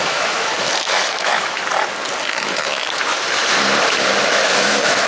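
Northern elephant seals calling during a mating attempt over steady surf; about three and a half seconds in comes a louder, low, pulsing call lasting over a second.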